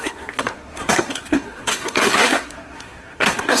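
Hand tools clattering and clinking in a metal toolbox as a gloved hand rummages through them: a series of irregular clanks and rattles, busiest near the end.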